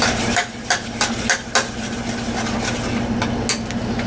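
A metal spoon or fork clinking against a cooking pot while stirring mashed potatoes, in irregular sharp clinks that bunch together in the first two seconds and again near the end. A steady low hum runs underneath.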